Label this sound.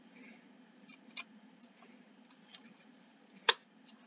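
CD case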